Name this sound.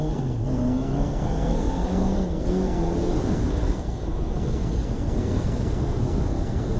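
motorcycle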